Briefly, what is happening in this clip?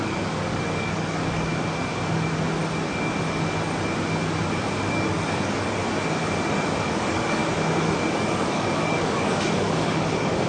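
Steady hum of a Shinkansen train standing at the platform, its on-board equipment running with a constant high whine over a low drone, amid station platform noise.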